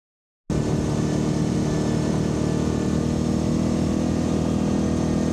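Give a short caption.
Yamaha Grizzly 700 ATV's single-cylinder engine running steadily while riding along a gravel forest road.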